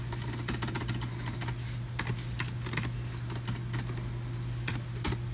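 Keystrokes on a laptop keyboard: scattered light clicks, a quick group about half a second in and the sharpest click near the end, over a steady low hum.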